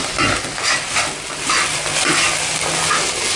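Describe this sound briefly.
Eggs and chopped greens frying in a wide metal pan, sizzling, while a metal spoon scrapes and taps against the pan as they are stirred.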